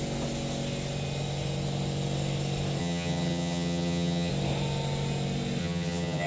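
Kawasaki Heavy Industries C151 metro car pulling out of a station and gathering speed: a steady hum under a fast, rough thumping from flat spots on the wheels, bad enough to drown out the traction motor. A set of steady tones joins about six seconds in.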